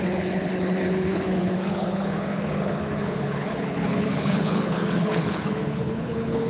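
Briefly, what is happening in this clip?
A field of four-cylinder ministock race cars running laps on a dirt oval, several engines rising and falling in pitch as they accelerate and lift through the turns.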